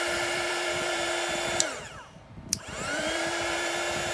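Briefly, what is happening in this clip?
Small heat gun switched on with a click.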